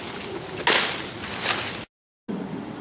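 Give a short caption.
Tanto-style knife blade on a three-section survival baton being swung through nettles and grass, each stroke a sharp swish and crunch of cut stems.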